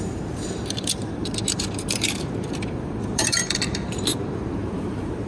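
Coins clinking and rattling in a snack vending machine's coin slot and return cup: a string of short metallic clicks, loudest in a cluster about three seconds in. The machine is rejecting a 2-euro coin.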